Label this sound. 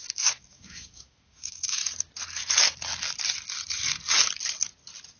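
onion peeling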